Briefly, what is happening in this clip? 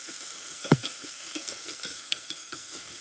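Pieces of meat sizzling in hot oil in a stainless steel pot while a wooden spoon stirs them, with a few sharp knocks. The sizzle jumps abruptly between louder and softer stretches several times.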